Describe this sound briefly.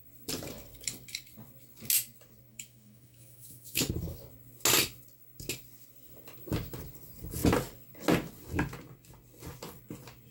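Irregular clicks, taps and knocks of tools and small parts being handled while an electric fan motor is worked on at a bench, over a faint steady low hum.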